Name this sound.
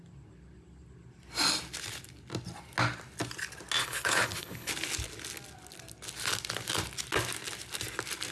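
plastic packaging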